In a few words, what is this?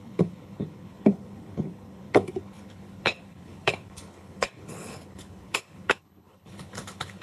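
stepladder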